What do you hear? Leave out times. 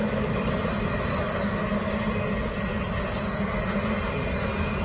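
Kansas City Southern de México freight train of empty cars rolling past over a grade crossing, with a steady rumble of wheels on the rails.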